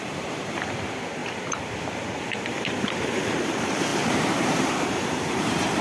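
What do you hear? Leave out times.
Sea surf washing onto a rocky, pebbly shore, swelling and easing as the waves come in, with some wind on the microphone.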